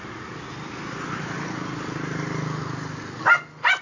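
A small dog gives two sharp yips close together near the end, over a low rumble that swells and fades in the middle.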